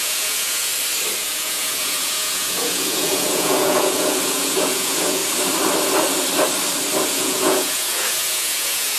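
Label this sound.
spray gun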